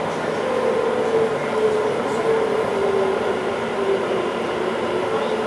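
On-board running noise of a Class 710 Aventra electric multiple unit. A steady whine from its traction motors slowly falls in pitch as the train slows.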